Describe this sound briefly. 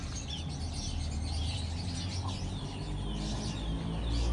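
A flock of Java sparrows chirping, with many short, high calls overlapping, and now and then a flutter of wings as birds fly about the aviary.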